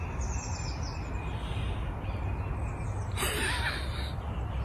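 Woodland ambience: small birds chirping in quick falling runs near the start over a steady low rumble, with one brief harsh, noisy sound about three and a half seconds in.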